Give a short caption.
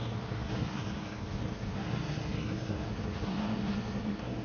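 Small engine of a bajaj auto-rickshaw running steadily while under way, heard from inside its open cab.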